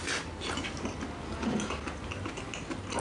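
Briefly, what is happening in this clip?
Close-miked eating sounds of two people chewing and biting into spicy bibim noodles and dumplings, with scattered short clicks of chopsticks and spoons against the bowls.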